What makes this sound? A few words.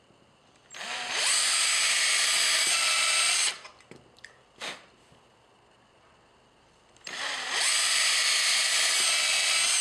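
power drill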